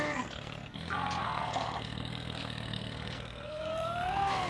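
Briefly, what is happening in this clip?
Steady low engine-like running of a toy mini tractor driving through sand.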